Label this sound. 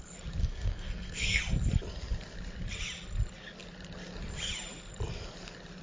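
fishing reel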